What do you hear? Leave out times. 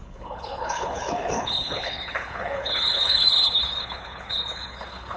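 Basketball game on a hardwood court: a few ball bounces and knocks.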